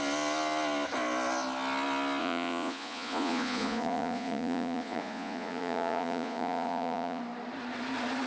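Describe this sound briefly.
Hillclimb racing cars, among them a BMW E30 and a Renault Laguna, accelerating hard one after another through a tight bend, engines revving up and dropping back at each gear change, with tyre squeal.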